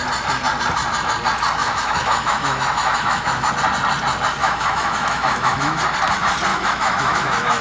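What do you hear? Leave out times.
Blackstone HOn3 K-27 and C-19 model steam locomotives running fast together, giving a steady, noisy running sound with a quick, even pulse.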